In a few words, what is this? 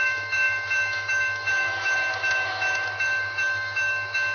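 crossing bell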